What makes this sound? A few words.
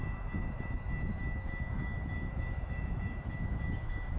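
passenger train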